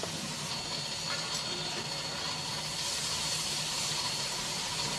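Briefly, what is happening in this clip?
Gas-fired rotating griddle running: a steady hiss over a low hum.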